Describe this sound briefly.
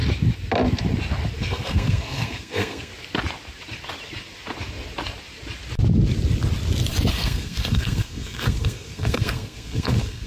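Footsteps scuffing and crunching on dry soil and crop stubble, with small knocks and rustles.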